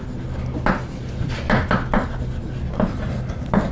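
Chalk writing on a blackboard: irregular sharp taps of the chalk against the board, some followed by a short scrape, as letters are written.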